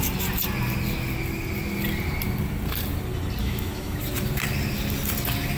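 Passion fruit shells handled in the hands: a few light clicks and taps, with two sharper clicks, one about half a second in and one near two-thirds of the way through, over low background noise.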